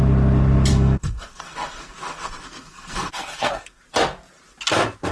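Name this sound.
generator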